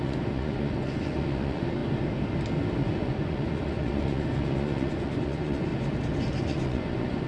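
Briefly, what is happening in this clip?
Steady low rumbling background noise.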